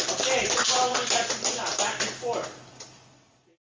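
A small group of children clapping, with scattered voices; the sound fades out before the end.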